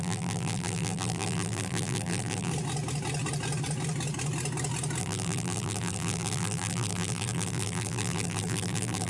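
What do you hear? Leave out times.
V8 engine running through open headers on a bare hot-rod chassis: it idles steadily.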